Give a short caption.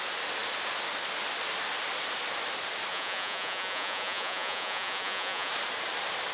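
Whitewater river rapids rushing steadily, an even wash of water noise.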